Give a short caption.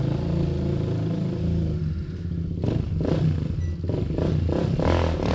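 A 300cc sport ATV engine being ridden hard, its revs rising and falling again and again as the throttle is worked for wheelies.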